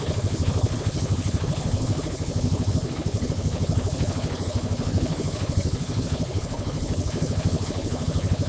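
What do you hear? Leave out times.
Air spray gun hissing steadily as it lays a light dust coat of clear lacquer, the gun turned right down.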